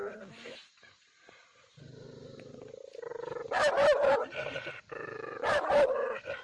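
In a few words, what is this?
dog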